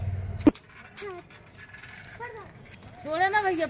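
A high-pitched child's voice in short calls, loudest near the end. A low rumble in the first moment stops with a sharp click.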